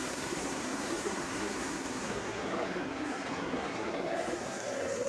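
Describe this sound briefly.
New York City subway shuttle train running into the station as it approaches along the platform, a steady loud rumble and rush.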